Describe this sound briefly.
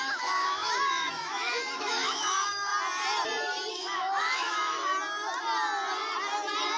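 Many young children reading their lessons aloud from primers all at once, a loud, continuous jumble of overlapping high voices with no pause.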